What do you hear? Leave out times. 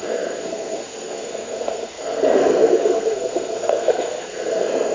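A diver's breathing heard underwater.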